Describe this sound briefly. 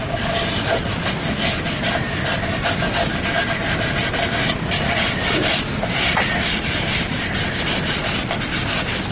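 A hand rubbing sanding sealer into the smooth surface of an ash bowl on the lathe: a quiet, continuous, scratchy rubbing of skin on wood. A faint steady hum sits underneath.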